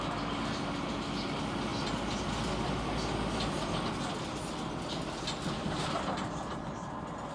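Cabin noise inside a Scania NewOmnicity city bus under way: steady engine and road noise with rattling of the body and fittings. The low engine drone drops away about halfway through, and a cluster of rattles comes a little before the end.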